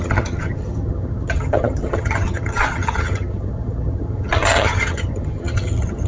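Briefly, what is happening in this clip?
Hands handling and opening the cardboard-and-plastic packaging of a pair of wired earphones: scattered crinkles, clicks and scrapes.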